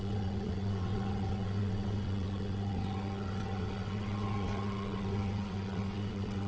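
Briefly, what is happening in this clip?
Steady low electrical hum at mains pitch, unchanging throughout, with faint short high tones coming and going over it.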